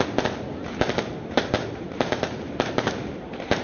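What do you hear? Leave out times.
Aerial fireworks display.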